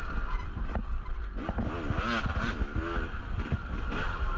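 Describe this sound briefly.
Yamaha two-stroke dirt bike engine revving up and down constantly as the throttle is worked over a rough trail.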